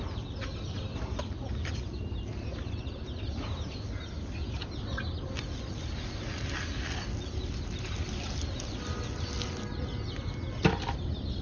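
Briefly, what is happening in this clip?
A low, steady rumble with scattered clicks and rustling.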